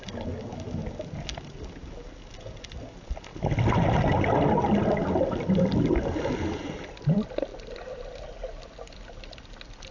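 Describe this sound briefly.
Scuba regulator breathing underwater.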